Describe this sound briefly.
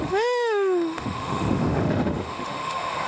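Wind buffeting the microphone of a camera mounted on a moving slingshot ride capsule, a loud rough rush that rises and falls in gusts.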